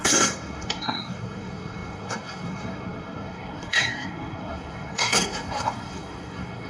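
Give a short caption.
A metal spoon clinking and scraping against a non-stick frying pan as an omelette is pressed, turned and lifted out: scattered sharp clinks with pauses between them.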